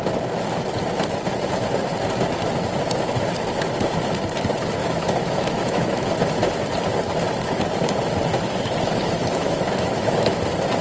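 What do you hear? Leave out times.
Steady rain falling on a ute's roof, heard from inside the cab: a dense, even patter scattered with sharper clicks of single drops.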